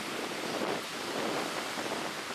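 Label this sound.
wind and surf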